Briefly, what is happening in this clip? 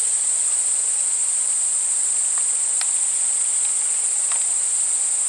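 Steady high-pitched drone of forest insects.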